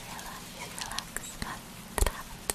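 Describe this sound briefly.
Close-miked ASMR sounds.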